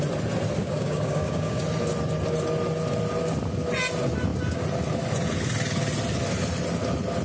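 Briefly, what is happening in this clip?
Riding in an open-sided motorised auto-rickshaw: its motor whines and rises slowly in pitch as it picks up speed, over steady road and wind noise and occasional rattles of the body.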